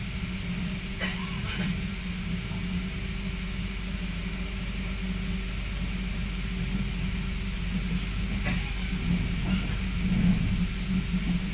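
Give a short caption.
Passenger train running on the line, heard from inside the carriage.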